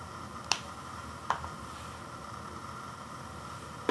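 Four short, sharp knocks from a bowl and a paper ice cream carton being handled and set down on a wooden table: two spaced apart in the first two seconds, then two in quick succession near the end. A steady background hum runs underneath.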